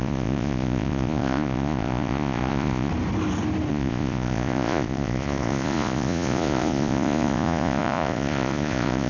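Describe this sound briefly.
Dirt late model race car's V8 engine running hard on practice laps, its pitch rising and falling again and again as it speeds down the straights and backs off for the turns.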